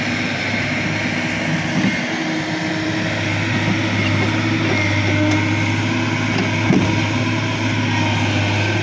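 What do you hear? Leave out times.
Kobelco hydraulic excavator's diesel engine running steadily under working load.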